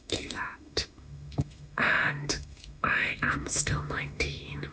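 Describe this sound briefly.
Whispered talking mixed with quick clicks and taps of long fingernails on handheld beauty items, among them a gold makeup compact.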